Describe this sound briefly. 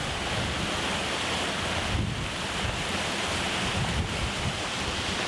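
Wind buffeting the microphone over the steady rush of a moving boat's churning wake.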